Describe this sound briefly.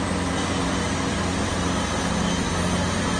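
Boeing Jetfoil's Allison 501-KF gas turbine starting up: a high whine climbs slowly and steadily as the turbine spools up, over a steady low drone.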